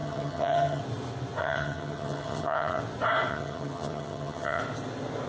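A dog barking: five short barks, unevenly spaced.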